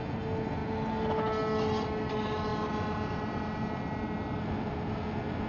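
Electric motor and pusher propeller of a Multiplex EasyStar foam RC plane spinning up for takeoff: a whine that rises in pitch in the first moment, then holds steady as the plane climbs out.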